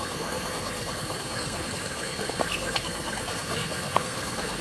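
Stuart Turner S50 model steam engine running smoothly on live steam and very quietly, with hardly any noise from the engine itself: a faint steady hiss with a few light clicks about half-way through and later.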